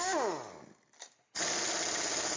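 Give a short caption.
Impact wrench hammering on the main bearing cap bolts of an S44 engine block: two bursts, each ending as the tool winds down with a falling whine. After them come clinks and clanks of loosened metal parts being handled.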